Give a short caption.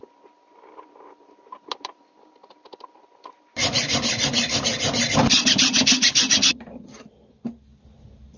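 A steel kitchen spoon clamped in a bench vise being worked with a hand tool.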